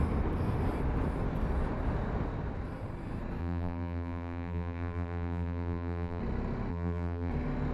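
BMW G310GS single-cylinder motorcycle being ridden over a rough, broken road: engine running under heavy wind and road noise. The engine note climbs slowly over the last few seconds.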